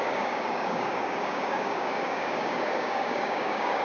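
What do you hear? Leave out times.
Interior running noise of a JR Kyushu 305 series electric train, heard from inside a motor car.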